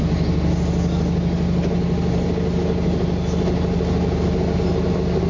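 Diesel railcar running at a steady engine note, with a low rumble from the train underneath.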